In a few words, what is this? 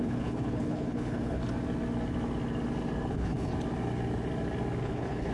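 engine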